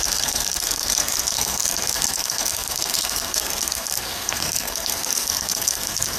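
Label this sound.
wood fire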